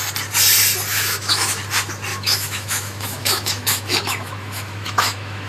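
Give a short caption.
Umbrella cockatoo flapping its wings and rustling its feathers close to the microphone.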